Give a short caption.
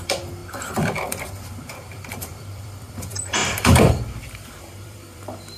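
Light scattered knocks and clicks of hand work on the gas valve fittings and pipework inside a combi boiler.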